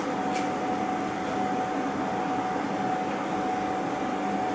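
Room tone: a steady hum and hiss with a faint steady tone through it, and two faint clicks within the first second.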